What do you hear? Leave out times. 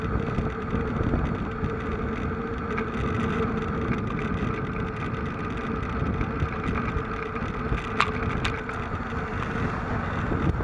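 A small engine running steadily, its hum holding one pitch, with wind rumbling on the microphone.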